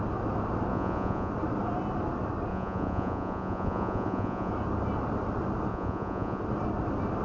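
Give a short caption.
Steady road and engine noise from a moving vehicle, heard from inside the cabin as a constant low hum with no change in pace.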